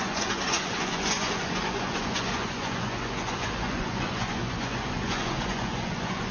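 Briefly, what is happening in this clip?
Aluminum dross processing machinery running.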